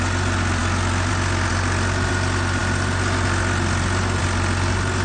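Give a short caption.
Ford 4610's three-cylinder diesel engine running steadily under load, pulling a disc harrow.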